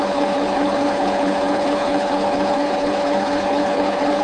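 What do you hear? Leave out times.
8mm cine projector running: a steady, fast mechanical whirr with a constant hum-like tone, unchanged throughout.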